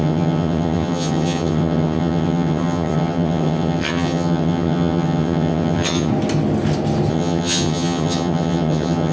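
Metal spoon clinking against a glass bowl of minced-meat filling: three sharp clinks about two seconds apart, the middle one loudest, over a faint steady hum.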